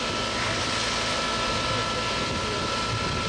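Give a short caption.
A fire-fighting water tanker truck's engine and water pump running steadily with a high whine while its roof cannon sprays water.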